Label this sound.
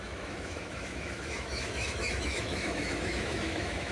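freight train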